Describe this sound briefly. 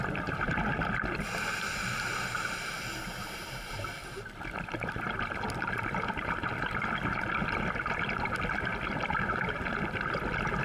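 Underwater sound heard through a camera housing: a scuba diver breathing through a regulator.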